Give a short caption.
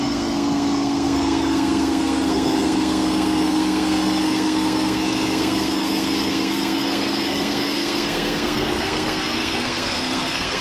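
A modified pulling tractor's engine running hard under load at a steady pitch.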